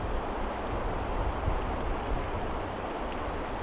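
Steady rush of a shallow, fast-flowing river running over riffles.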